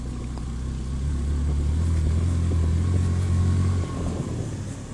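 Motorcycle engine running under way, heard from on board; its low drone builds, then drops away suddenly about four seconds in as the bike eases off to stop.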